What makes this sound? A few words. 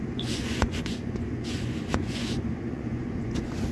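room tone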